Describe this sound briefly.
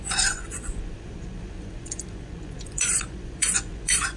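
Metal spoon scraping and clinking against a bowl in irregular clusters of short strokes with quiet pauses between: scooping up the last of the curry and scraping the bowl clean.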